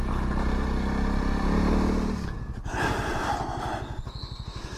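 Honda CRF300 Rally's single-cylinder engine running under throttle, then eased off about two and a half seconds in. It drops to slower, separate firing beats that fade.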